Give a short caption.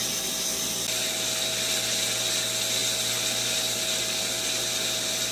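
Steady hiss of room tone under a faint, even electrical hum.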